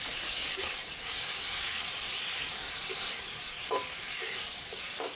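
Drumstick and vegetable curry with mustard paste sizzling in a kadai as it is stirred and fried down with the spices, with a few sharp clinks of the spatula against the pan.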